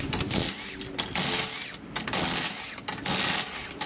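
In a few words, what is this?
impact wrench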